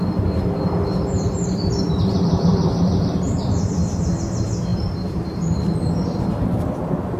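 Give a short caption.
Woodland ambience: a steady low background rumble.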